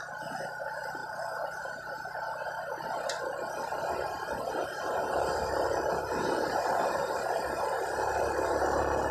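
Engine and road noise of a vehicle riding slowly along a paved road, steady at first and growing louder with a deeper rumble from about five seconds in.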